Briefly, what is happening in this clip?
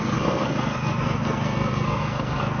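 Go-kart's small engine running at a steady speed while the kart drives along.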